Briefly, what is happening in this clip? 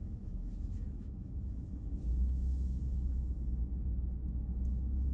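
Car being driven, heard from inside the cabin.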